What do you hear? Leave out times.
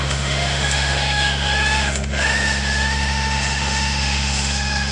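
Electric motor and gear drivetrain of a Traxxas TRX4 K10 RC crawler whining as it crawls up rocks.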